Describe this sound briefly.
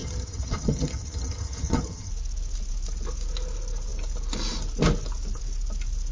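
Scattered light clicks and knocks of a red plastic fire alarm pull station being handled and pressed against its wall-mounted back box.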